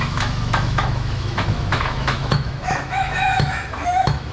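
Butcher's cleaver chopping goat meat on a wooden block: a string of sharp, irregular chops over a steady low hum. A rooster crows once in the background about three seconds in, a single held call of about a second and a half.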